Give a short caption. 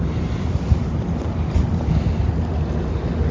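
Wind buffeting the microphone outdoors, a low steady rumble.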